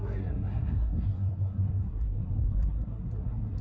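Steady low rumble of engine and road noise inside a car's cabin at highway speed. A short voice-like sound comes in the first second.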